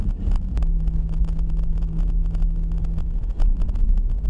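Driving noise inside a car's cabin: a steady low engine and road rumble, with a steady hum from about a second in that stops about two and a half seconds later.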